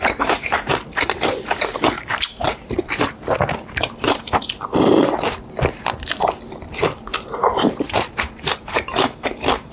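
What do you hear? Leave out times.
Close-miked mukbang eating sounds: chewing of a mouthful of bibimbap, a dense, irregular run of small crunches, smacks and wet mouth noises.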